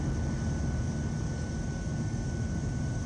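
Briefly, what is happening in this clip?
Boeing 737-800's CFM56-7B turbofan engines at climb thrust, heard from inside the cabin over the wing: a loud, steady low rumble with a thin, steady high whine on top.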